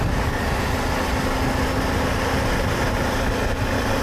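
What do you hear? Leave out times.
Yamaha XT 660Z Ténéré's single-cylinder engine running while riding, its note wavering a little, over steady wind and road noise.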